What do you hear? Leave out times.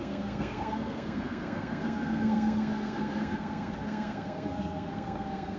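Electric city tram passing close by.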